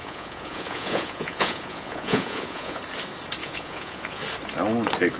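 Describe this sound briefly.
A knife cutting onion on a board.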